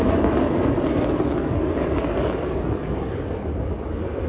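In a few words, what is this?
jet engine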